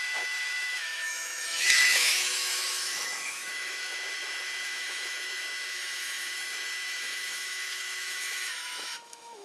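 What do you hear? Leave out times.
Electric pressure washer running with a steady motor whine.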